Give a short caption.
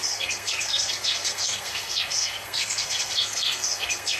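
Sparrows (Eurasian tree sparrows) chirping busily over a steady hiss of analog-TV static.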